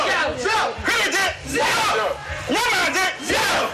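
A group of men shouting loud calls one after another in a ritual invocation of curses, several voices together.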